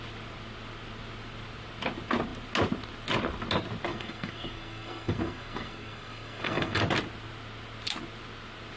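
Plastic air filter housing being worked loose and lifted out of a car's engine bay: several bunches of hard clicks, knocks and clatter over a steady low hum.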